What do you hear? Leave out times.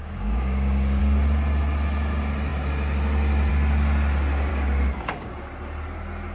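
Caterpillar IT28G wheel loader's diesel engine running, rising and falling in several louder surges as the machine drives and lifts its bucket.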